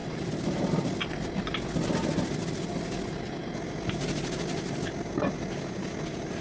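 Rolling pin rolling out stiff dough on a countertop, a low rumble in a few strokes with small clicks. A single sharp knock sounds about five and a half seconds in, as the pin is set down.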